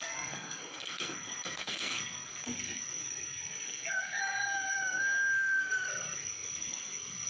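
A rooster crows once, a drawn-out call of about two seconds starting about three and a half seconds in. Before it come a few sharp knocks of wood, and a steady high-pitched whine runs underneath.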